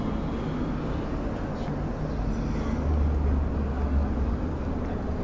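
Busy city street ambience: steady traffic noise with a low vehicle engine drone swelling about three seconds in.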